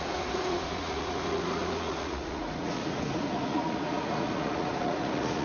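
London Midland Class 172 Turbostar diesel multiple unit moving past along the platform, engine and wheel noise running steadily with a low hum; the deepest rumble drops away about three seconds in.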